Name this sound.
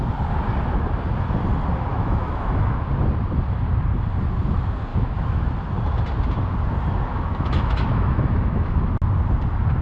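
traffic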